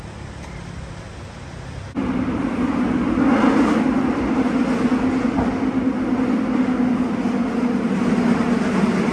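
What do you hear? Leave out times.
Low, steady street traffic noise.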